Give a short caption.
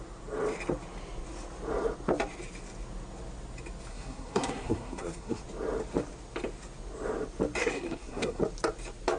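Dry timothy hay being stuffed and pressed down into a lit bee smoker's metal firebox: crackly rustling of the hay with irregular sharp clicks as it is handled against the canister.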